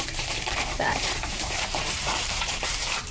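Clear plastic packaging crinkling and rustling as it is handled, a dense run of small irregular crackles.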